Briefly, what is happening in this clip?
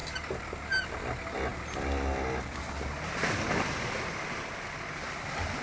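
Off-road 4x4's engine revving up and down in repeated swells as it pushes through thick brush.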